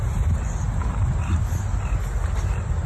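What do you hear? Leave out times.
Wind rumbling on the phone microphone.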